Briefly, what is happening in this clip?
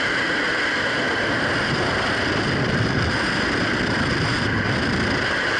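Steady freefall wind rushing over a skydiver's camera microphone.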